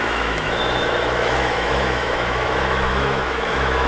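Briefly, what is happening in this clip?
Suzuki Hayabusa's 1340 cc inline-four engine idling steadily on its stock, unmodified exhaust.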